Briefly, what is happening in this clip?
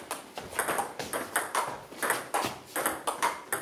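Table tennis ball clicking off the rubber bats and the JOOLA table during a rally.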